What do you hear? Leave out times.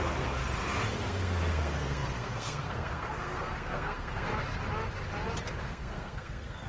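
Heavy diesel engines of earthmoving machinery running, the engine note rising and falling as they work under load.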